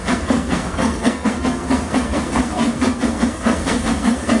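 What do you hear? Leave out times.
Steam train passing close by.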